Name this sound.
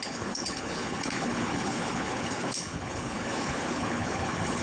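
screwdriver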